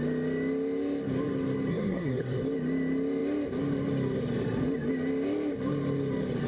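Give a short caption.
Super truck racing engine running hard.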